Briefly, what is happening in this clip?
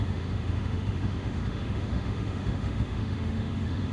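Small engine on a gigging boat running steadily at an even, low hum that holds the same pitch throughout.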